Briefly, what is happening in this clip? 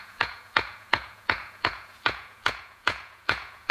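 A wooden stake being hammered into the ground.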